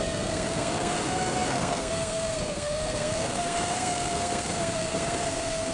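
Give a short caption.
FPV quadcopter's electric motors and propellers whining in flight, the pitch drifting gently up and down with throttle, over a steady rushing hiss.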